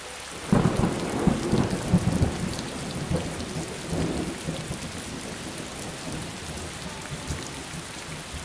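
Steady heavy rain, with a long roll of thunder that breaks in about half a second in and rumbles away over the next few seconds.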